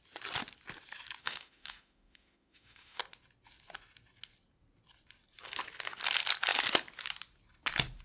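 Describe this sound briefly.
Foil Pokémon booster packs and a clear plastic card wrapper crinkling as they are handled, in irregular bursts of crackle with short pauses between.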